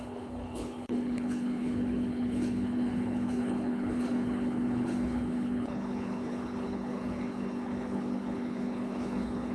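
A steady low electrical or mechanical hum. It cuts in louder about a second in and drops a little about six seconds in.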